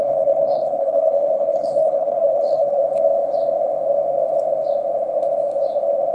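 Radio receiver static played through a Daiwa AF-606K all-mode audio filter and its small speaker: a steady hiss squeezed by the repaired filter into a narrow band of middling pitch. Faint short high chirps repeat a little under once a second over it.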